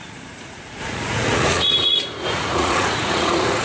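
Outdoor street ambience with traffic noise. A brief high-pitched toot stands out just before the middle and is the loudest moment.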